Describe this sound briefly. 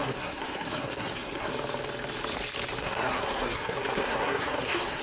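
Electric stand mixer running steadily.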